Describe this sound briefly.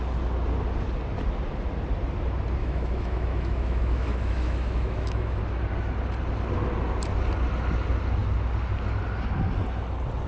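Wind buffeting the microphone outdoors: a steady low rumble with a hiss above it.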